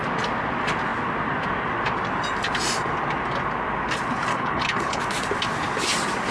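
Steady rumbling noise of a car or nearby traffic, with a few faint, short knocks and clicks.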